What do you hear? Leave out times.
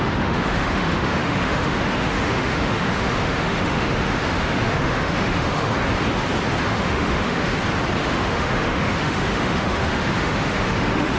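Kawasaki Ultra 310 jet ski running at speed through rough ocean chop: a steady, even rush of wind on the microphone and water spray, with the engine buried underneath.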